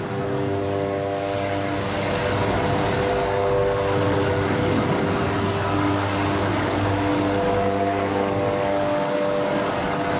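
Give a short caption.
Hydraulic drive of a 900 kW wave generator running as it works its wave paddle.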